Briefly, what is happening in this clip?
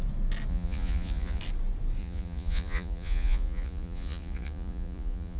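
Steady low rumble of a car driving slowly, heard from inside the cabin, with faint scattered clicks.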